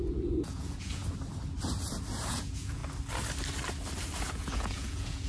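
Cloth stuff sack and plastic wrapping rustling and rubbing as they are handled and worked open by hand. A brief high chirp sounds near the end.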